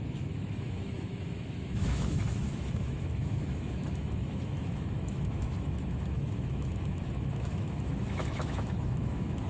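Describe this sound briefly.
Airliner cabin noise during landing.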